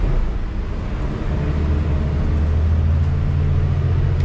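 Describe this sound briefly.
City transit bus heard from inside the cabin while driving: the engine and drivetrain drone low and steady, the pitch shifting a few times as the bus changes speed. Tyre and road noise on the rain-wet street hiss underneath.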